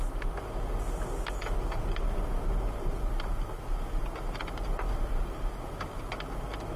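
Car on the move, heard from inside: a steady low rumble with scattered light rattles and clicks.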